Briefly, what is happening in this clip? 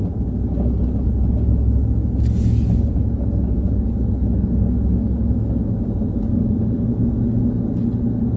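Steady low road and engine rumble inside a moving car's cabin.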